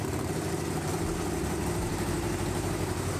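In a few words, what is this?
truck engine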